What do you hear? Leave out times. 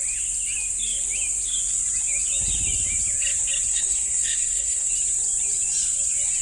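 Steady high-pitched drone of a cricket chorus.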